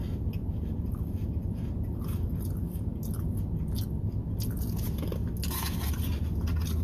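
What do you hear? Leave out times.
A person chewing crunchy crackers close to the microphone, many short crisp crunches through the whole stretch.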